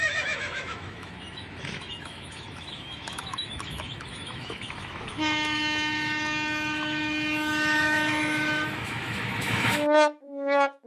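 Diesel locomotive horn sounding one steady long blast of about three and a half seconds over the rumble of the approaching train. Near the end come three short blasts with silent gaps between them.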